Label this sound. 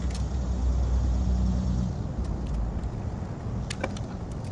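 vehicle engine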